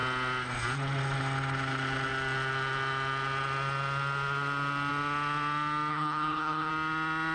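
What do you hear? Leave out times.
Kreidler Van Veen 50cc two-stroke racing motorcycle engine held at high revs on the track, its pitch climbing slowly through each gear.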